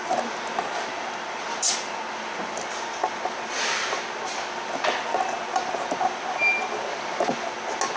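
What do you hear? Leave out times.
Close handling of wire leads being wrapped with tape: scattered small clicks and rustles.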